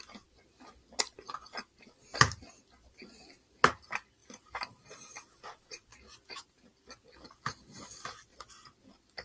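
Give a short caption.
Close-miked chewing and wet mouth sounds of a person eating takeout orange chicken and fried rice, with scattered sharp clicks and crackles.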